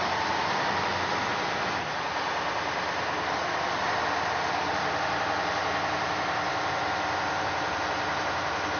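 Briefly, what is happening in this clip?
Engine of a small wooden passenger ferry (bumboat) running steadily under way, heard from inside the cabin.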